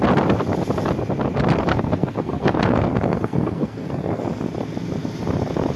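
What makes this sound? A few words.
wind and water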